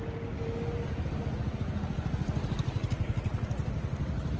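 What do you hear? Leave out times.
Road traffic passing close by on a rough dirt road.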